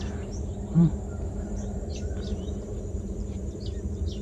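Outdoor insects: a steady high-pitched insect drone with scattered short high chirps, over a low steady hum. A brief low voice sound comes about a second in.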